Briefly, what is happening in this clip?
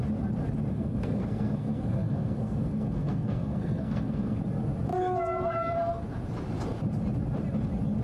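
Diesel railcar of the CP 9500 series heard from its front cab, its engine running with a steady drone as it rolls over station tracks and points with wheel clatter.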